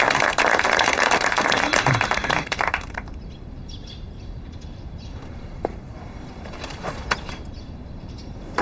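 Applause from a group of people clapping, dying away about three seconds in. Then quiet outdoor ambience with faint bird chirps and an occasional small click.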